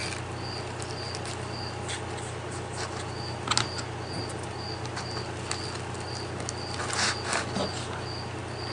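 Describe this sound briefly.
Hands working on a paper craft piece: scattered taps, knocks and rustles as craft materials and a hot glue gun are handled and pressed into place.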